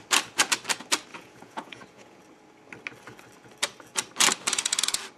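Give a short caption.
3D-printed Legare-style circular sock knitting machine being cranked round.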